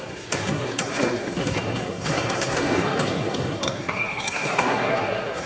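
Metal clinking and knocking of steel armor mounting brackets and hand tools against an M1 Abrams tank hull as the brackets are fitted, with a brief high squeal a little past the middle.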